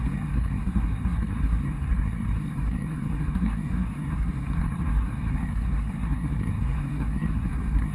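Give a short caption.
Off-road vehicle engine running at a steady speed.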